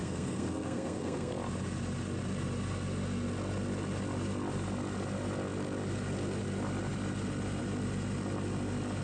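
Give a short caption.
Douglas DC-3's radial piston engines running steadily at run-up power, heard from inside the cockpit.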